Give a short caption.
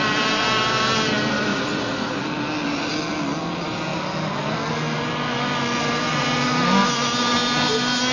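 Several radio-controlled racing boats' small high-revving engines whining together at different pitches, the pitches wavering and shifting as the boats run the course.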